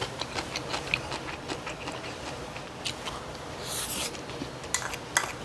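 Close-up eating sounds: a metal spoon clicking against a small bowl and mouth clicks of chewing, with a short airy breath about three and a half seconds in and a few sharper clicks near the end.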